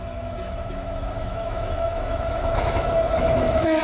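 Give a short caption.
A train's horn held in one long, steady blast over the rumble of a train, growing steadily louder as it approaches.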